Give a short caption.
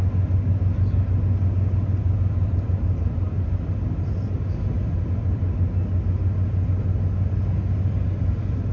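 The engines of the Lobo Marinho, a passenger and car ferry, running as it arrives and manoeuvres in harbour: a steady, loud, low rumble.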